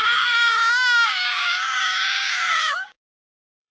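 One long, high-pitched scream that wavers about a second in, drops in pitch, and cuts off suddenly near three seconds.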